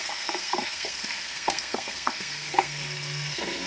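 Mung beans and chicken sizzling in a stainless steel wok over a gas flame, with a wooden spatula stirring and scraping them, clacking against the pan now and then.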